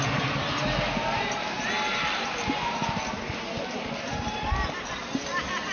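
A near-quiet pause: faint room ambience with distant murmured voices and a few soft knocks.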